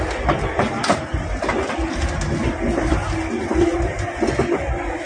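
Outdoor market ambience: a steady background hubbub with scattered sharp clicks and clatters.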